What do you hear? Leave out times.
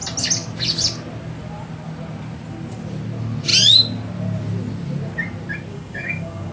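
Domestic canary calling.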